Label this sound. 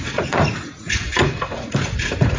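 tool handling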